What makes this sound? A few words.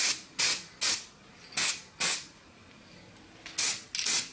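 spray can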